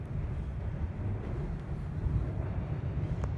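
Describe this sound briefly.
Toronto Rocket subway train running at speed, a steady low rumble of wheels on rail heard from inside the car.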